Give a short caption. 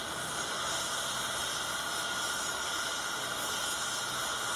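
AgustaWestland AW139 helicopter running on the ground with its main rotor turning.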